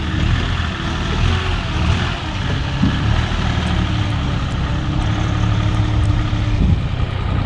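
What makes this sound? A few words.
engine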